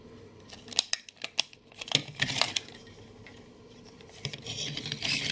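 Hard plastic parts of a Darth Vader action figure and its rebuild-table stand being handled: several sharp clicks and taps in the first half, then scraping and rubbing of plastic on plastic as the stand is turned over and the figure is worked loose.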